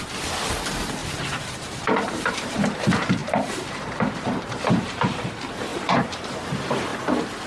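Goats moving about on straw bedding in a wooden shed: irregular knocks and rustling.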